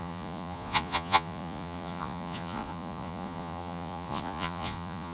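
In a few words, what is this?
kitten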